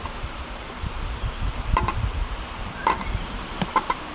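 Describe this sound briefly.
A glass bottle tapping and knocking against a hard plastic face shield: several sharp, irregularly spaced clicks with a short ring.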